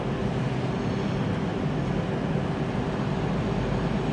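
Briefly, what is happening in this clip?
EMR Class 222 Meridian diesel multiple unit running on the move, a steady low engine rumble with a faint hum of steady tones over it.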